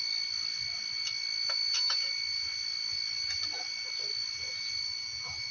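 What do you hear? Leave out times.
A few light metallic clinks and taps as a timing chain and sprocket are handled and fitted at the front of an engine. Under them runs a steady high-pitched whine.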